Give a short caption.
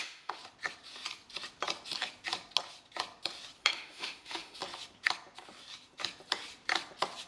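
Plastic spoon stirring fine couscous grains coated with oil and salt in a bowl.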